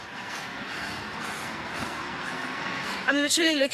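Steady road-traffic noise that slowly grows louder over about three seconds, as of a vehicle drawing near. A woman's voice starts near the end.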